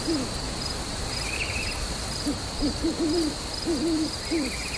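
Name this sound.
owl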